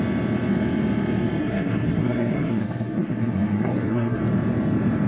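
Steady cabin noise of a jet airliner in flight: an even drone of engines and rushing air, with a constant hum on top.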